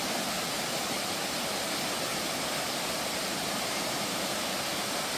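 Mountain stream rushing over rocky rapids: a steady, even rush of water.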